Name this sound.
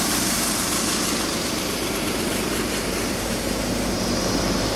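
jackhammer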